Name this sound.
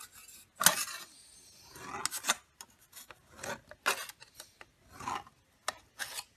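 sandpaper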